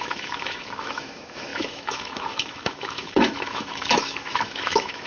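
Shredded chicken being stirred with barbecue sauce in an Instant Pot's inner pot: quiet wet squelching, with a few sharp taps of the utensil against the pot, the loudest about three seconds in.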